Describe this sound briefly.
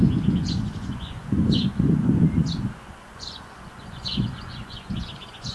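Small birds chirping and singing throughout, many short calls one after another.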